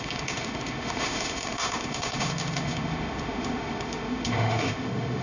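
Typing on a laptop keyboard: irregular sharp key clicks and taps, the loudest about one and a half seconds in, then a brief soft rustle about four and a half seconds in.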